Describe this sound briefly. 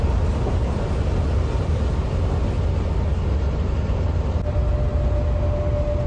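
Steady low engine and road rumble heard inside a bus cab cruising at highway speed.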